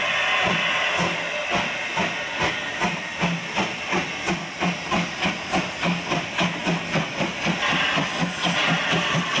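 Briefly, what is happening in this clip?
Narrow-gauge steam locomotive working hard as it pulls its train.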